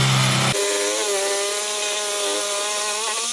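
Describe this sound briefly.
Scattered light knocks and handling of plywood sheets.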